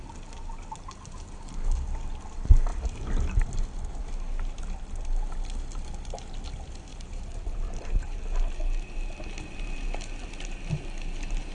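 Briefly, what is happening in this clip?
Muffled underwater water noise and bubbling while a diver grapples with a speared fish.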